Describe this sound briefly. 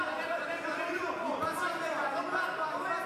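Indistinct chatter of many voices talking at once, steady throughout, in a large hall.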